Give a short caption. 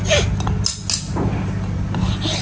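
Rapid rasping strokes of a file worked over a steel sword blade, over a steady low hum, with a few sharper knocks.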